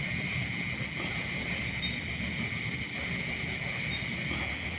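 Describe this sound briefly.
Steady night chorus of insects and frogs.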